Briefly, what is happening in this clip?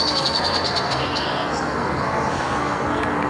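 Outdoor birdsong: several birds chirping and singing in short, scattered phrases over a steady background hiss.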